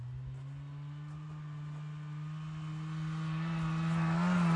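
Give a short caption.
Vintage two-stroke snowmobile engine with a freshly rebuilt carburetor, running at speed.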